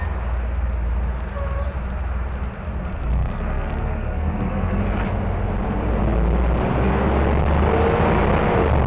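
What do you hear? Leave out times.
Mercedes-Benz OM-904LA diesel engine of a city bus running under way, with its Allison automatic transmission.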